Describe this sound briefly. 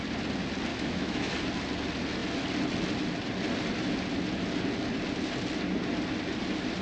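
Rain falling on a car's windshield and roof, heard from inside the cabin while driving on a wet road, over a steady low drone of engine and tyre noise.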